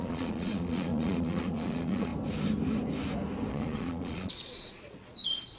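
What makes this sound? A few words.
paintbrush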